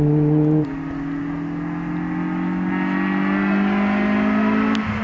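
Rally car engines held at high revs. The first car's engine note drops away sharply about half a second in, and another rally car's engine is heard approaching, growing clearer near the end.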